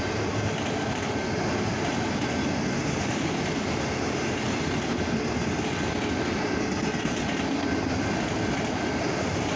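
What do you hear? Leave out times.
Freight train of autorack cars rolling past at a grade crossing: a loud, steady rumble and clatter of steel wheels on the rails, with a thin steady high tone running underneath.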